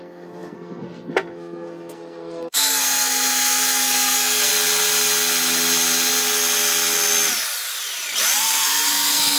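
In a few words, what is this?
jigsaw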